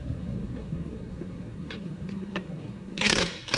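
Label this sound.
machine hum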